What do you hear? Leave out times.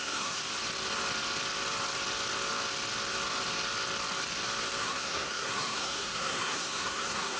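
Race power boat's engine running hard at a steady, unchanging pitch, heard from on board over an even hiss of wind and water rushing past.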